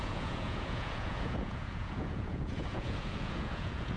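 Wind buffeting the microphone over the steady wash of small waves on a pebble shore.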